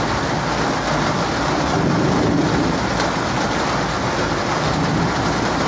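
Light rain falling steadily, with a low rumble of distant thunder swelling about one and a half to two and a half seconds in.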